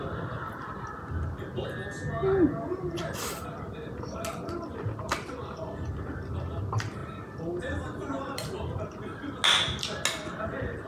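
Close-up eating sounds: ramen noodles being slurped and chewed, with scattered clicks of chopsticks against the bowl, the loudest a sharp clink about nine and a half seconds in.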